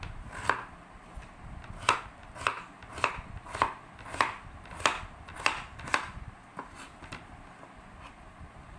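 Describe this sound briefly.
Knife chopping vegetables on a cutting board.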